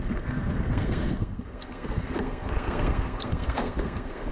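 A mountain bike rolling fast over a dirt trail with wind buffeting the action camera's microphone, a heavy rumbling rush that eases briefly about one and a half seconds in. Scattered sharp clicks and rattles from the bike come in the second half.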